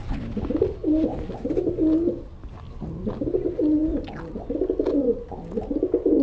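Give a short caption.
Close-miked crunching and chewing of raw vegetables.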